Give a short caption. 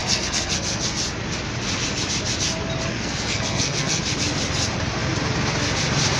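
Steady rough rubbing noise, even throughout with a fine crackle, and no distinct events.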